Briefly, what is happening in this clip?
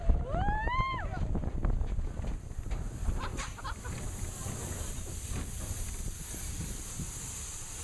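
Big Thunder Mountain Railroad mine-train coaster running on its track.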